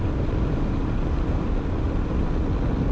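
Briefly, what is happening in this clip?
Royal Enfield Himalayan's single-cylinder engine pulling away and accelerating up through the gears.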